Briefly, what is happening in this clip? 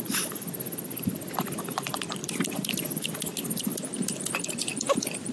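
Irregular wet lip smacks and tongue clicks from a mouth close to the microphone, a few of them louder, with short sliding smacks.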